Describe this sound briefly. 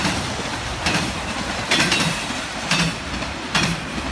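Freight train cars rolling past at speed.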